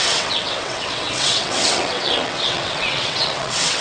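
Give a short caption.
House sparrows chirping: many short, high chirps scattered throughout, over a steady low background rumble.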